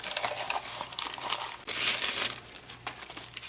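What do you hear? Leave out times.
Sunglasses being unpacked from a zippered case and plastic wrapping.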